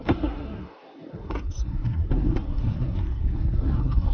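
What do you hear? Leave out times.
Wind rumbling on the microphone of a camera on a moving road bike.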